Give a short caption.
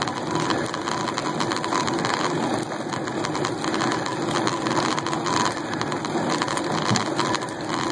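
Riding noise from a bicycle as heard through a phone clamped to its handlebars: a steady rush of tyre and road noise with a dense, fine rattling from the handlebar mount.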